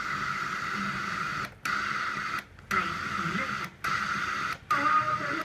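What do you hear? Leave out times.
Blaupunkt Köln car radio hissing with FM static through a mono speaker.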